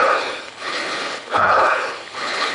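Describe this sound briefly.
A person breathing hard close to the microphone.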